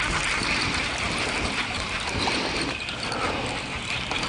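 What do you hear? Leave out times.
Fishing reel being cranked steadily during a lure retrieve, its gears giving a continuous whir.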